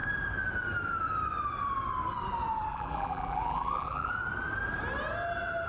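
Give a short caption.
Emergency vehicle siren wailing.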